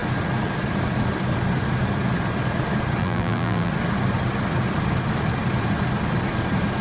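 Steady engine drone of the aircraft carrying the camera: a constant low rumble with a thin high whine above it.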